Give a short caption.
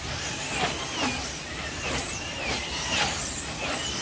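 Wing-class slot cars racing, their small electric motors whining as they pass in a steady stream.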